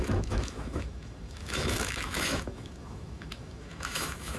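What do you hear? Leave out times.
Bed sheets rustling and crumpling in several short bursts as a Ragdoll cat pounces on and digs into the fabric.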